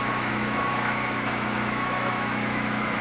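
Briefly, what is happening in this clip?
A steady mechanical drone of a motor running, with a constant low hum and a few steady higher tones that do not change.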